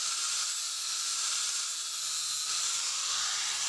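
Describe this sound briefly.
Electric angle grinder running steadily, its disc cutting a groove into a wooden sleeve fitted on a metal pipe.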